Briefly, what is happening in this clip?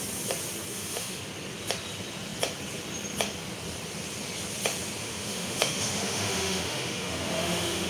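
Kitchen knife cutting a ridged gourd on a wooden chopping board.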